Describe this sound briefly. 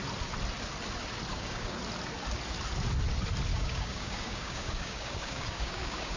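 Steady rush of moving water.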